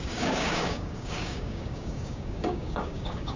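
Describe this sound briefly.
Kitchen knife drawn through layers of buttered, unbaked baklava and scraping along the bottom of the metal baking tray as the pastry is cut into squares.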